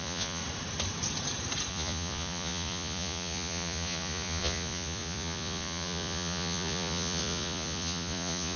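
Steady street traffic noise with a low rumble, and a few sharp clicks now and then.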